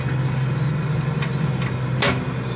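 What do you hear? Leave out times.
Daewoo wheeled excavator's engine running steadily.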